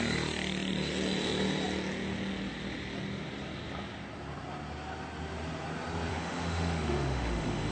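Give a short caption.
Street traffic.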